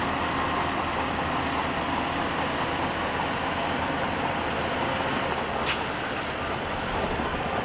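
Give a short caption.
Heavy diesel machinery running steadily and loudly.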